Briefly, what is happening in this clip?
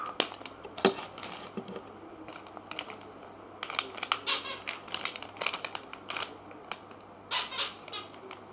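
Handling of a plastic blister-packaged toy.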